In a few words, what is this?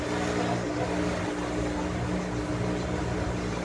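washing machine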